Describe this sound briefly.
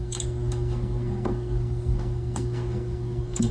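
Scattered single clicks of a computer mouse, about six of them, over a steady low electrical hum.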